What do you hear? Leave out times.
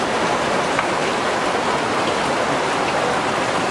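Steady rain falling onto standing floodwater, an even hiss of drops on the water surface.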